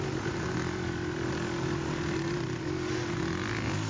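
Dirt bike engine running close by at low speed, a steady buzzing note that rises and dips slightly in pitch.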